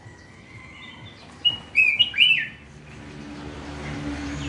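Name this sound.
songbird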